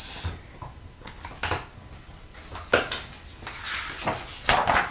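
The tail of a long voiced 'ssss' hiss imitating a snake, fading out within the first half second. Then a quiet room with a few faint rustles and taps as the picture book's pages are handled.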